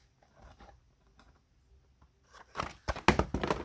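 Paper model figure crinkling and creaking as it is handled. Near the end comes a quick run of sharp papery crackles as the model's head works loose.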